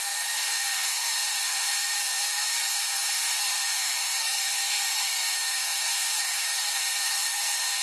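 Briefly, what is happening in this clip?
Glass bead blasting in a blast cabinet.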